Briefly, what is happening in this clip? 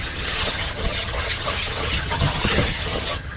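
Wire whisk stirring dry flour and powdered sugar in a stainless steel bowl: a steady soft swishing hiss.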